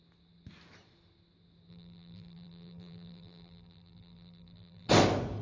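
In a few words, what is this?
rifle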